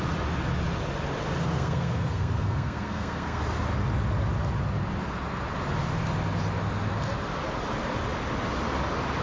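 City street traffic noise: a steady low rumble that swells a few times, as if vehicles are passing.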